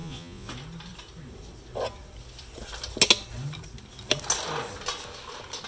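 Scattered metallic clicks and clinks of a brake caliper bracket and bungee hook being handled as the caliper is hung from the upper control arm, the sharpest knock a little before halfway.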